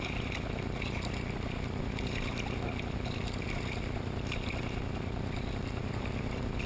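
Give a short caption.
Kayak being paddled: repeated splashes of the paddle blades dipping into the water over a steady low rush of water.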